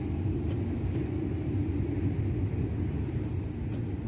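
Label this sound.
train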